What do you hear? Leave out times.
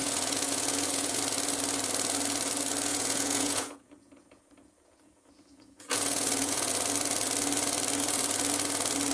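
Industrial embroidery machine running steadily as it stitches gold cord onto fabric, a fast mechanical chatter over a steady hum.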